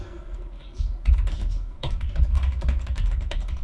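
Typing on a computer keyboard: after a brief pause, a rapid run of key clicks starts about a second in.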